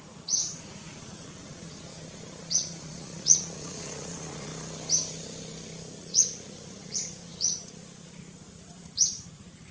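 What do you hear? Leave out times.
A small bird giving short, sharp, high chirps over and over at irregular intervals, over a low background rumble that swells and fades a few times.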